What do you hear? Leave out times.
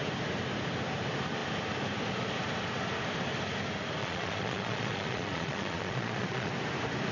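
KiHa 183 diesel multiple unit pulling out and running past close by at low speed: a steady diesel engine hum with wheel and car noise.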